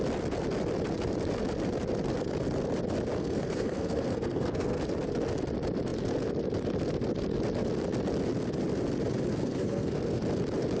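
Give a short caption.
Steady wind rushing over the microphone of a moving motorcycle, with the bike's engine and tyres running under it at road speed.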